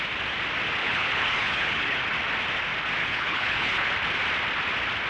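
Studio audience applause that breaks out suddenly and holds at a steady, dense level of many hands clapping.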